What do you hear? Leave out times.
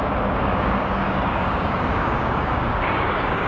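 Jet engines of a landing wide-body airliner, a steady loud rushing noise with a high whine.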